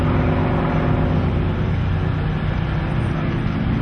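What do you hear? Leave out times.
Sukhoi Su-26 aerobatic plane's nine-cylinder M-14P radial engine droning steadily in flight.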